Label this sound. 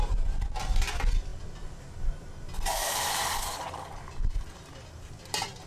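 pouring water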